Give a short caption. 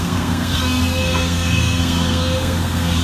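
Sunward SWE210E long-reach excavator's diesel engine running steadily under load as the hydraulic boom digs and swings buckets of mud, with a few short knocks along the way.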